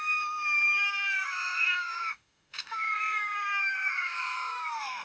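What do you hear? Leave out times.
Recorded cat meowing played through a tablet's speaker.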